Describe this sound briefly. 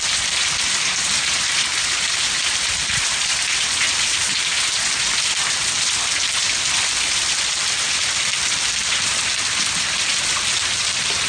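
Steady rain falling: an even hiss of many fine drops that keeps up throughout.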